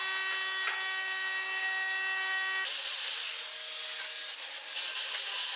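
A power tool motor running with a steady high whine. About two and a half seconds in it gives way to a corded electric drill boring into a pine board, with a noisier cutting sound over its motor note.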